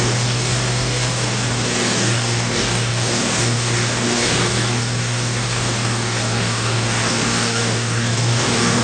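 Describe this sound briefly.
The twin Merlin V12 engines of a de Havilland Mosquito droning steadily in cruise, heard from inside the cockpit with airflow rushing over the canopy.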